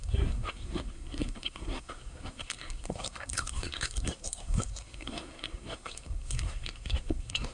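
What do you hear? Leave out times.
Pomelo being chewed right at the microphone: close, irregular crunching and clicking of the fruit in the mouth.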